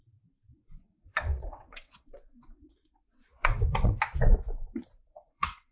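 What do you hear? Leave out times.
Shuffling footsteps and handling knocks on a hard floor.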